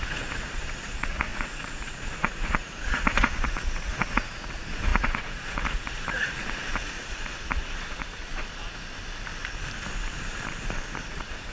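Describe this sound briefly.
Sled sliding down a snowy slope: a steady scraping hiss of the sled over the snow, broken by frequent knocks and clicks as it hits bumps.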